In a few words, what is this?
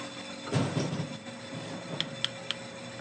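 machine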